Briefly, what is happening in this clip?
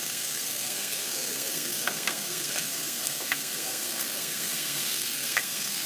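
Sliced meat and garlic sizzling on a gas-fired tabletop Korean barbecue grill plate, a steady hiss with a few light clicks from metal tongs turning the meat.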